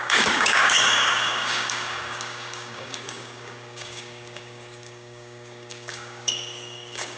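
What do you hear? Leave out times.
Table tennis ball hit back and forth in three rallies.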